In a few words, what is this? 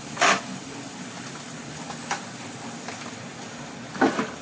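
pots and pans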